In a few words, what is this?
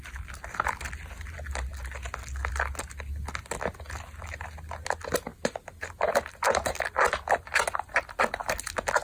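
soap lather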